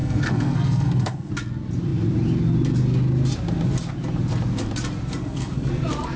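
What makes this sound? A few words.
fan guard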